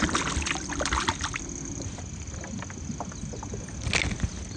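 Water splashing and sloshing as a small hooked bass is reeled up to the boat, settling after about a second and a half, then one sharp knock about four seconds in.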